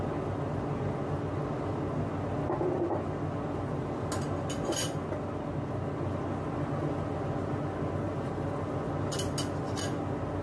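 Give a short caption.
A metal spoon and glass sauce bottles clinking against a stainless steel pot.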